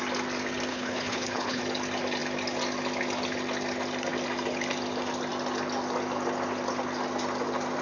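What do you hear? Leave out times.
Aquarium filter pump running: a steady hum under constant trickling, splashing water.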